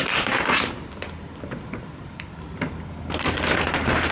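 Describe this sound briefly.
Cardboard box inserts and packaging rustling and scraping in several bursts.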